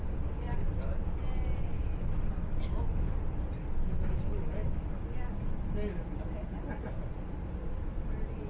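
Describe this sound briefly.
Steady low rumble of a moving city bus heard from inside the cabin, with indistinct passenger chatter over it.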